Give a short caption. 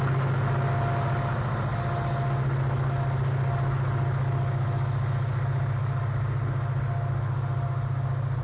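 Loaded coal train hauled by two diesel-electric locomotives.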